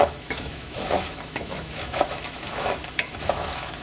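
Roasted piñon nuts rattling and scraping in a pan as they are stirred with a wooden spatula, in an irregular clatter, over a light sizzle of salted water cooking off in the hot pan.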